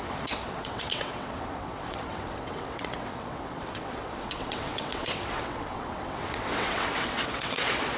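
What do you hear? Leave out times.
Scattered sharp metallic clicks and light taps, some in short runs, from a hand wrench working the bolts as the clutch release bearing guide sleeve is fitted into the bellhousing of a Chevrolet Lanos five-speed manual gearbox.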